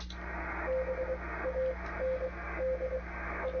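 Yaesu FTDX-3000 transceiver switching to 20 meters, with a brief click near the start. Its speaker then plays a received CW (Morse code) signal: a single steady tone keyed on and off slowly over low receiver hum and band noise.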